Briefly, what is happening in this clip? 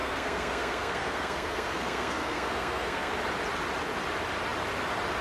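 Fast mountain stream rushing over rocks, a steady, even roar of white water.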